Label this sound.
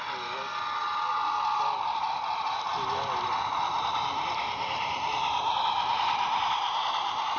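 model train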